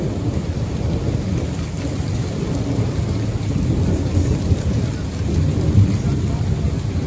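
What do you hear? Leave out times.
Heavy rain falling steadily in a thunderstorm, with low rumbles of thunder that swell and fade several times.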